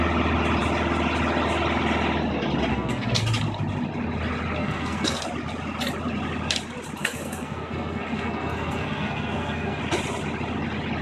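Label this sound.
excavator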